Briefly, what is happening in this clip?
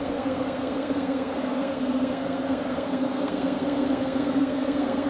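A steady low mechanical hum over an even rushing noise.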